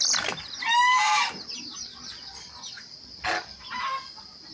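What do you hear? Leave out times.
Domestic chickens calling.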